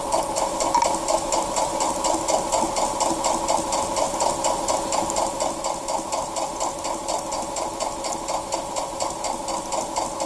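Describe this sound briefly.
Compact electric sewing machine stitching continuously, its needle mechanism running in a fast, even rhythm.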